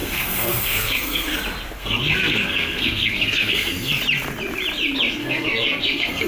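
Small birds chirping in a busy, continuous chorus of quick high chirps.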